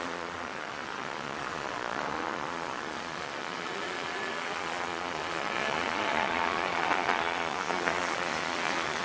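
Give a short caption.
City road traffic.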